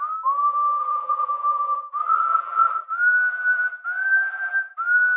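Whistled tune: a string of about eight held notes, each sliding up slightly at its start, with breathy air noise around them. The longest note comes about half a second in.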